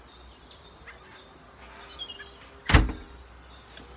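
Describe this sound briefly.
Small birds chirping faintly in the background.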